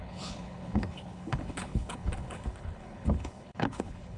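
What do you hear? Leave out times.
Footsteps and knocks on a Nitro Z19 bass boat's deck.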